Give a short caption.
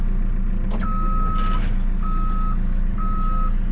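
JCB 3CX backhoe loader's diesel engine running steadily, with a knock or two.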